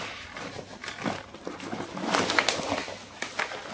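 Plastic and non-woven fabric shopping bags rustling and crinkling in irregular bursts as they are rummaged through and one is pulled out.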